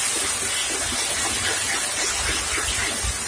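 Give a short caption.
Grated bottle gourd in its own released liquid and melted sugar cooking with a soft, steady sizzle in a nonstick kadai, while a wooden spatula stirs and scrapes through it.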